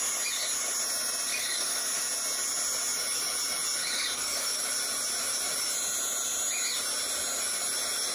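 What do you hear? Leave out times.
Small handheld heat gun running with a steady blowing whir, aimed at vinyl to take out the marks left by the sewing machine's presser foot.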